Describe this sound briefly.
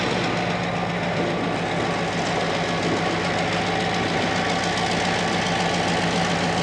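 EMD GP7 and FP9 diesel locomotives passing close under power, their two-stroke EMD 567 engines running steadily, with the rumble of autorack freight cars rolling along behind them.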